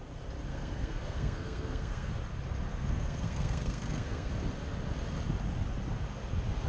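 Steady rumble of a vehicle on the move, with wind buffeting the microphone.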